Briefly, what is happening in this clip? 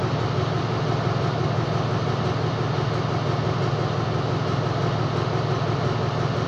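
Diesel locomotive engine idling steadily with a low, even hum while the train stands at the platform.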